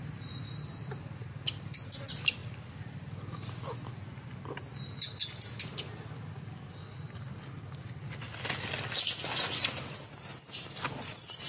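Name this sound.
monkey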